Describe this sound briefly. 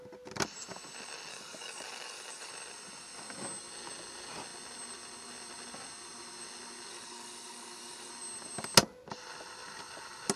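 GE 3-5346A battery-operated cassette recorder running in play with no cassette loaded, giving a steady whirring hiss with faint shifting tones.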